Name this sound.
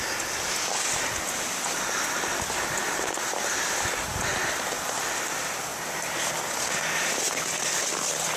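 footsteps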